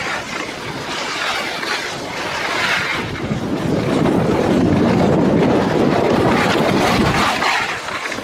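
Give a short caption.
Wind rushing over the microphone while skiing downhill, with the hiss of skis on snow; the rush swells and eases in waves.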